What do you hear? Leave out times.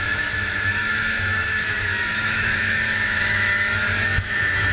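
A racing snowmobile's 440 cc liquid-cooled two-stroke engine runs hard, heard from on board.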